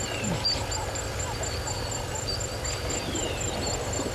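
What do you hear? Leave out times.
Outdoor ambience at a waterhole.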